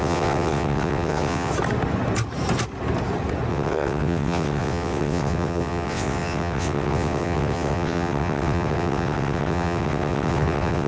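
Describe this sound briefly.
Steady hum of warehouse machinery at a packing station, with scattered knocks and rustles of items being handled and packed into a cardboard box.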